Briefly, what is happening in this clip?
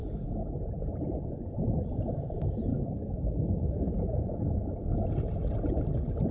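Underwater ambience.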